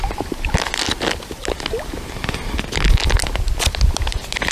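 Crinkling and crackling of a small plastic hook packet being handled and opened in the fingers, in short irregular bursts that grow louder, with a low rumble, about three seconds in.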